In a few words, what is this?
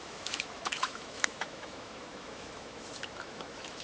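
insects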